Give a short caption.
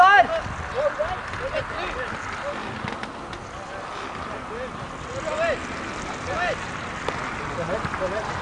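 Football-match shouting.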